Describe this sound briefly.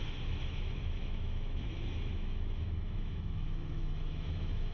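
Wind and road noise on a camera mounted on a car moving at highway speed, over a steady low engine drone.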